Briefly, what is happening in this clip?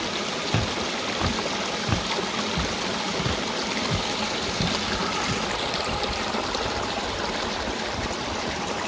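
Small forest stream trickling and splashing over mossy rocks in a little cascade.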